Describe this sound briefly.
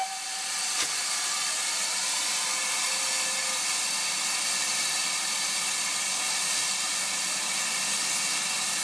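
GWR Manor class 4-6-0 No. 7820 Dinmore Manor hissing steam loudly.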